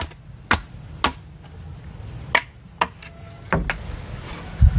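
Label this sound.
machete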